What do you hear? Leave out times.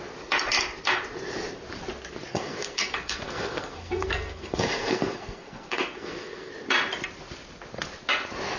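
Irregular metallic clinks, knocks and rattles of a mountain bike's rear wheel being worked into the frame, with its axle, chain and derailleur clattering as the wheel is fitted into the dropouts.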